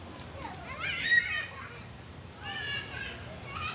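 Young children squealing and calling out as they play, with two high-pitched cries: one about a second in and one near three seconds.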